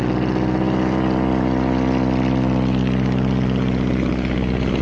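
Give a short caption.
Single-engine propeller plane's engine running steadily.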